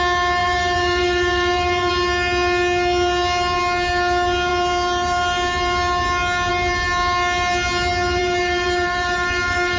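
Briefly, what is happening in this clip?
One long, steady horn blast over a low rumble, sounded in mourning for earthquake victims.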